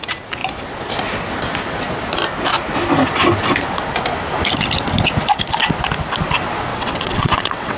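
Aluminium beer can being cracked open and handled, with small clicks and knocks of the can and a glass mug against each other and the table. Beer starts pouring into the mug near the end.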